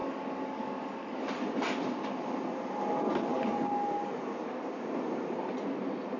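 Running sound from inside a Fukuoka City Subway 2000 series electric train car: a steady rumble of wheels on rail. There is a click about one and a half seconds in, and a sharp clank about three seconds in, followed by a brief thin squeal.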